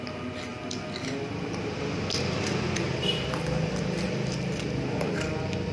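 Someone chewing a red velvet Oreo sandwich cookie: a few scattered sharp crunchy clicks over a low steady hum.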